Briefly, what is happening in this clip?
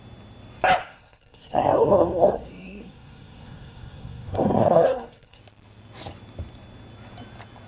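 Shiba Inu "talking".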